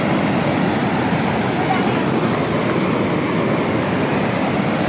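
Swollen, muddy mountain river in spate rushing steadily, its floodwater churning around a gabion stone wall.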